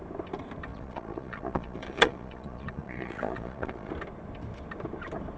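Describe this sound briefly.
Low, steady road noise heard inside a moving car through a dashcam.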